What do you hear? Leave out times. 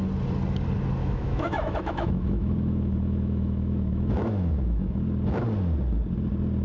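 Suzuki Hayabusa inline-four engine idling through a pair of used Jardine aftermarket silencers.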